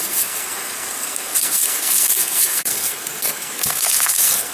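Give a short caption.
Dry bamboo leaves and twigs crackling and crunching underfoot and under hand, in irregular bursts of sharp cracks and rustles, with occasional knocks from a machete working a bamboo shoot.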